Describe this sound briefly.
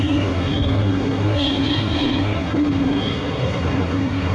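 Factory machinery conveying cement and lime powder, running with a steady hum: a constant low drone with a steady mid tone over it, and faint high-pitched whines that come and go.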